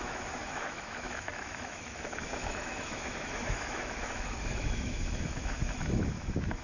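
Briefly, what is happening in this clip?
Hardtail mountain bike rolling along a dry dirt singletrack: a steady rush of tyre and wind noise on the handlebar camera, with irregular low thumps from the bumpy trail.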